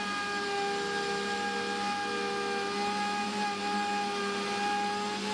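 Router motor running with a steady high whine as its bit cuts a spiral groove into a wooden cylinder held on a lathe, in a spiral-cutting jig.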